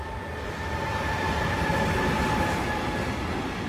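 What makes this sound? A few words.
freight train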